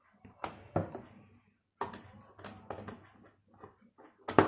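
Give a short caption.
Irregular light clicks and taps of a yellow insulated wire being bent and fitted to the brass screw terminals of a plastic switch-and-socket board, with the wire and fingers knocking on the plastic.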